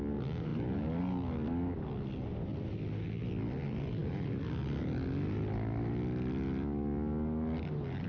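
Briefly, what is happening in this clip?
Small four-stroke pit bike engine heard from on board, revving up and dropping back over and over as the rider accelerates out of and brakes into the turns, with other pit bikes running close by.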